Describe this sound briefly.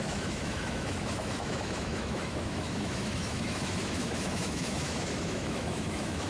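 Freight train passing close by.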